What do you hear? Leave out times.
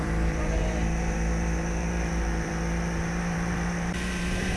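Speedboat outboard motor running at a steady high speed, a constant loud drone, with the rush of the boat's wake.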